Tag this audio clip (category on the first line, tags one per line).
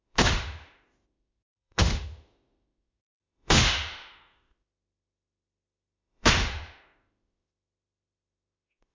Sound effects > Human sounds and actions
anime
arm
attack
bang
battle
boom
brawl
combat
decking
explosion
fate
fight
fighter
fighting
firecracker
heavy
hit
impact
karate
kick
kicking
koyama
kung-fu
martialarts
melee
punch
punches
punching
TMNT
yasomasa